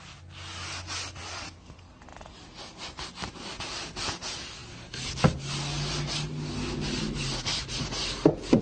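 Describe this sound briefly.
Wooden-backed upholstery brush scrubbing soap-sprayed sofa fabric by hand in quick back-and-forth strokes, with a couple of brief pauses. A low steady hum runs underneath.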